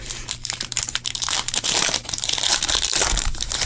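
Trading card pack wrapper being torn open and crinkled as the stack of cards is pulled out, a dense crackling rustle that is loudest near the end.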